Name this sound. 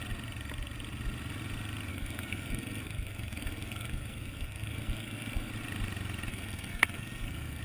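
ATV engine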